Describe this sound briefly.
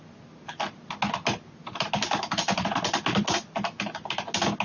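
Typing on a computer keyboard.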